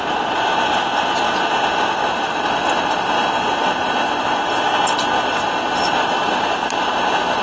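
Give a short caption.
Steady background hiss with faint steady hum tones.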